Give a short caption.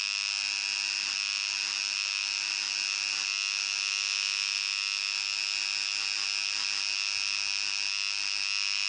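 Handheld electric engraving pen buzzing steadily as its point scratches into polished black granite.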